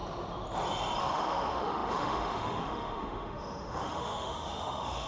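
Badminton hall ambience echoing in a large room: shoes squeaking on the court floor and shuttlecocks being struck on several courts at once, over a steady hubbub.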